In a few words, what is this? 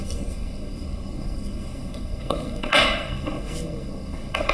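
marker pen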